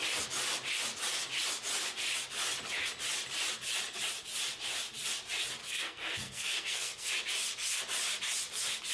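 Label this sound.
sanding block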